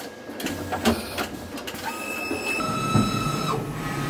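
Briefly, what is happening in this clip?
Hurco 5-axis CNC machining center running its program: a steady machine hum broken by clicks and short mechanical whirs as the axes move.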